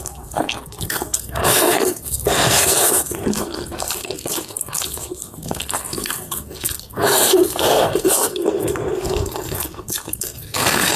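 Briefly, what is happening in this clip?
Close-miked wet chewing, biting and lip-smacking of braised meat torn off the bone by hand.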